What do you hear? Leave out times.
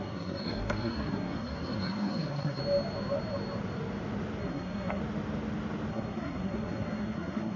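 Isuzu Erga city bus's diesel engine and torque-converter automatic heard from inside the cabin.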